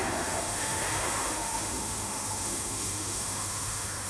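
A faint, steady hiss with a low hum beneath it.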